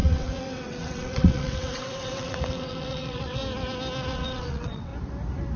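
A flying insect buzzing at a steady high pitch, stopping about five seconds in. Two low thumps, one at the very start and one about one and a half seconds in.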